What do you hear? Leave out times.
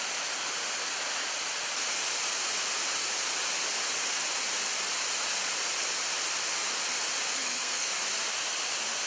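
A waterfall of about 24 metres pours onto boulders as a steady, even rush of falling water, hissy and strongest in the high range.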